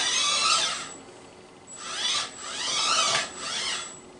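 mBot Ranger tracked robot's geared electric drive motors whining as it is driven in spurts from a tablet, the pitch wavering with the speed. It runs for about the first second, then in three short bursts with brief gaps.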